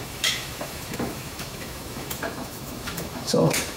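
Whiteboard eraser wiping across a marker board: a few faint, short scraping strokes and ticks spaced irregularly.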